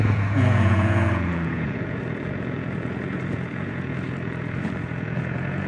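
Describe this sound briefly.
Motorcycle engine heard from the saddle, pulling away from a stop.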